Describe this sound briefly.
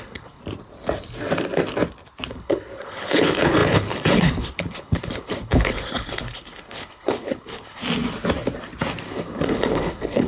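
Packing tape being peeled and ripped off a cardboard parcel by hand, in irregular tearing rips and crinkles with short pauses between them.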